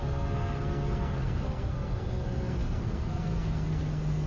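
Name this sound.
outboard motor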